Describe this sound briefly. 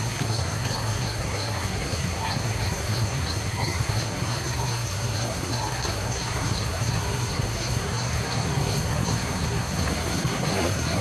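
Insects chirping in a steady, evenly pulsed high rhythm, over a low steady rumble.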